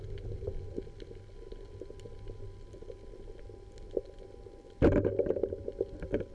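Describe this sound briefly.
Underwater sound picked up by a camera in a waterproof case.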